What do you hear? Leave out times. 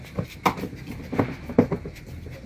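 Screwdriver working the screws out of a washing machine's plastic casing: scattered clicks and scrapes of the tip in the screw heads, about ten in all.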